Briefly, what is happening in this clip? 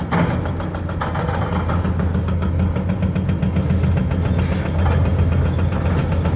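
Diesel engines of large Hitachi tracked excavators running steadily, with clattering knocks of rock being dug and broken by buckets and hydraulic breakers.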